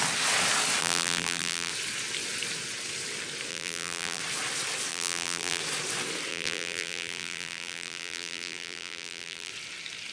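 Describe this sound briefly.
Food sizzling hard over a charcoal fire, the sizzle slowly dying down.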